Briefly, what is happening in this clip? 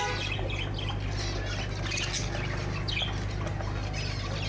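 Caged finches and budgerigars chirping continuously, with a vehicle horn sounding several times.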